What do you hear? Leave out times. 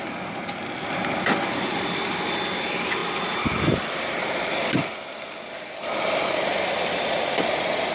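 Nissan Altima hood being opened: sharp metallic clicks and knocks as the hood latch is released and the hood is raised and propped on its rod.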